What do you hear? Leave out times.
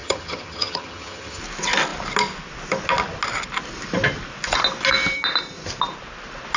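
A pry tool working at the small steel hub cap on a Dana 25/27 front axle hub, giving an irregular run of sharp metallic clinks and scrapes.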